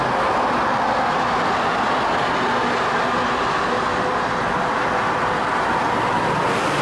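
Steady din of road traffic and an approaching R32 subway train on the steel bridge tracks, with a faint steady whine.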